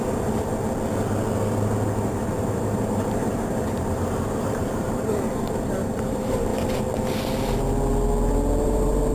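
Idling Cummins ISL straight-six diesel of a New Flyer DE42LFA hybrid bus with Allison EP-40 drive, a steady engine hum with steady tones. There is a single click about six and a half seconds in, and just after it the engine gets louder and deeper with a slowly rising whine.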